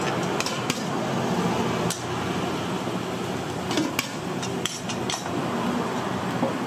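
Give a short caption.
A steel ladle and spoons clinking and knocking against stainless steel pots and bowls again and again as broth is ladled out, over a steady kitchen background noise.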